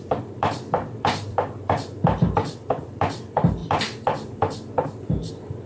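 Sampled drum loop playing back from a Roland SP-555 sampler, with shaker hits being overdubbed from its velocity-sensitive pads: a steady run of crisp hits about three a second, some with a kick underneath, thinning out near the end.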